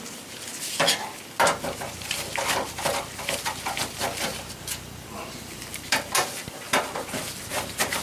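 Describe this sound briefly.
A Phillips screwdriver and gloved fingers working the power-supply mounting screws out of the back of a steel desktop computer case. The sound is irregular small metallic clicks and clinks of the tool and screws against the sheet-metal chassis, with a few sharper knocks.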